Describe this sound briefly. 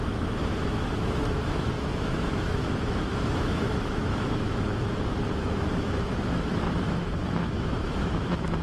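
Heavy wind rush over the microphone while riding a Kawasaki Versys 1000 SE motorcycle, its inline-four engine running at fairly steady revs underneath.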